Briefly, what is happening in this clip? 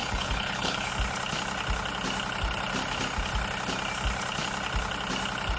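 Tractor engine running steadily with soft, regular knocks, and a few short chirps on top.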